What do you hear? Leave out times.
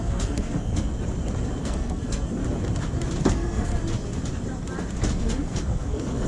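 Duquesne Incline funicular car riding up its steep rail track, heard from inside the car: a steady low rumble with frequent sharp clicks and rattles.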